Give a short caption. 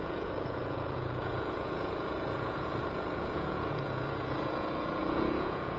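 Off-road vehicle engine running under way, its revs rising and falling unevenly.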